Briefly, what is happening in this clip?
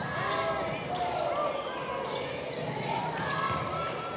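Indoor basketball game: a basketball bouncing on the hardwood court, short squeaks of sneakers, and the crowd's voices calling out and chattering.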